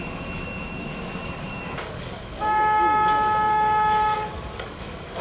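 A horn blows one long, steady note for about two seconds, starting roughly two and a half seconds in, loud over a constant background of noise.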